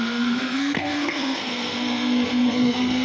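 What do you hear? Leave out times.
Motor running steadily, a whining hum that sags and recovers slightly in pitch as if under changing load.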